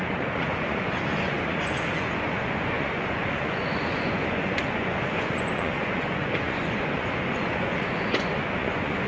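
Steady outdoor background noise, an even rushing hiss, with a few faint short ticks and brief high chirps.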